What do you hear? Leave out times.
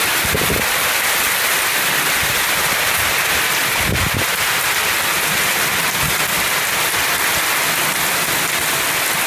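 Heavy rain pouring steadily onto standing water, paving and foliage, an even hiss.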